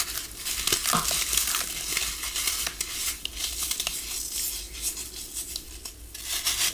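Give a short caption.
Compressed red sand block being shaved with a serrated plastic knife.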